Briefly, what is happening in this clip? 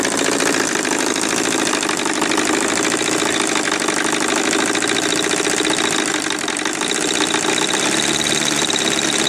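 Four-cylinder, four-stroke model diesel engine with a 7-inch cast-iron block, running steadily with a fast, even stream of firing pulses.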